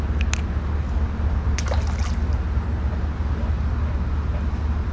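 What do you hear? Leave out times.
Steady low outdoor rumble, with a few faint clicks from hands handling a fish and a fishing lure.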